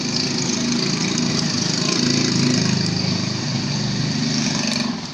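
Rusty steel barrel bolt grating in its housing as it is worked back and forth, a continuous rough scraping that stops near the end. The grating comes from rust seizing the bolt.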